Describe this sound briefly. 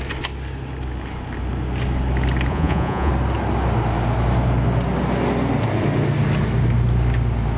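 Low engine rumble of a nearby motor vehicle.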